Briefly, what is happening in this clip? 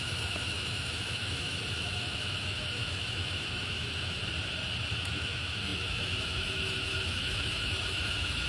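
A chorus of insects keeps up a steady, high-pitched shrill drone that neither rises nor falls.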